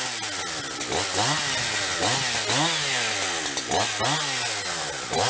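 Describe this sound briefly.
Farmertec/Huztl 372-clone two-stroke chainsaw cutting wood.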